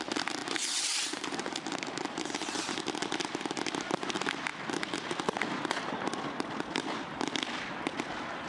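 Fireworks going off, a constant rapid crackle of many small bangs, with a brief hiss about a second in.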